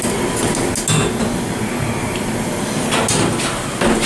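Stainless-steel phone cabinet door in an elevator cab being opened and shut by its small handle, with two sharp metallic clacks, one about a second in and one about three seconds in.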